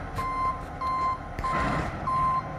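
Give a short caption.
Reversing alarm on an Autocar ACX Heil front-loader garbage truck as it backs up.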